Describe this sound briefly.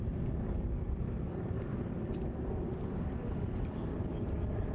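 Military attack helicopter flying past, its turbine and rotor noise sliding down in pitch.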